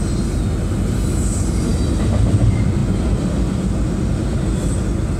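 Double-stack intermodal container train rolling past a level crossing: a steady low rumble of its wheels and cars on the rails, heard from inside a car.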